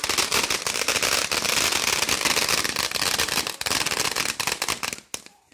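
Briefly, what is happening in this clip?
Ground fountain firework spraying sparks with a loud, dense crackling.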